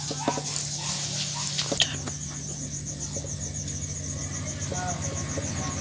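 Insect chirping in a fast, even pulse, like a cricket, over a steady low hum, with a few light taps and clicks from hands working dough on a board.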